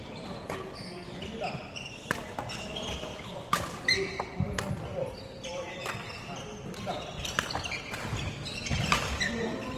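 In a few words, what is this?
badminton shuttlecock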